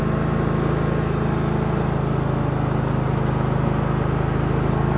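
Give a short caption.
Murray riding lawn tractor engine running steadily as the tractor drives along.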